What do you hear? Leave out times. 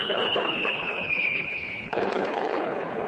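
Fireworks crackling.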